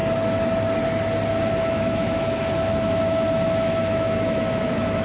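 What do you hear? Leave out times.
Loud helicopter cabin noise heard with the side door open: a steady turbine whine over the deep drone of the engine and rotor.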